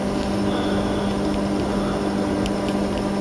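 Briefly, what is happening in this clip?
Steady electrical hum with a constant low tone, over faint scattered ticks as solder paste is dabbed from a syringe needle onto circuit-board pads.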